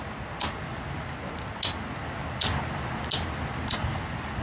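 Five short, sharp mouth clicks spaced well under a second apart, made while tasting a candy.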